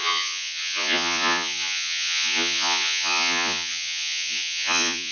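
Garlic, carrots and green chillies sizzling in oil in a metal kadai while a long metal spatula stirs and scrapes the pan in repeated strokes, the sharpest scrape near the end.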